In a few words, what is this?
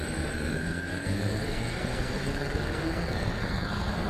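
model airplane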